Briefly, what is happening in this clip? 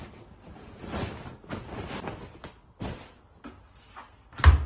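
Clothes and a paper carrier bag rustling as laundry is loaded into a Beko front-loading washing machine.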